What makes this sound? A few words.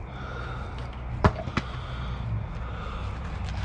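hum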